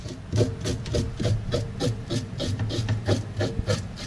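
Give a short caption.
Kitchen fork scraping scales off a whole fish on a plastic cutting board in a steel sink.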